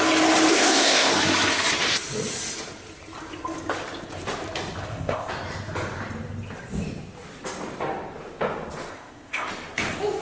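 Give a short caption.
Commercial flushometer toilet flushing.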